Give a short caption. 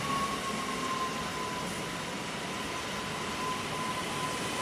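Newag Impuls 35WE electric multiple unit rolling in past on the rails, its traction-motor whine falling in pitch as it slows on arrival at the stop.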